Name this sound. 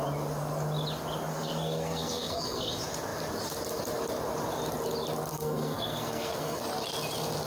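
bee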